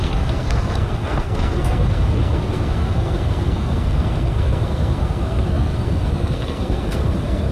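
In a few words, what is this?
wind noise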